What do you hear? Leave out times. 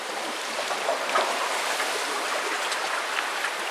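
Small sea waves lapping gently on a sandy shore, a steady soft wash of water.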